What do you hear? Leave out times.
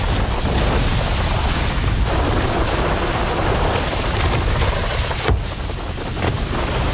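Wind buffeting an action camera's microphone as it travels at speed over the water, a loud steady rush with a deep rumble, mixed with the spray of a wakeboard cutting through the water.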